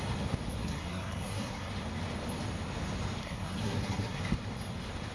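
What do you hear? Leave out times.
Loaded log cars of a freight train rolling away on the rails.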